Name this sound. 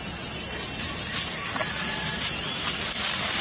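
insects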